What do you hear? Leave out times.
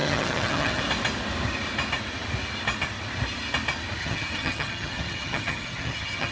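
Double-deck TGV high-speed train approaching and passing.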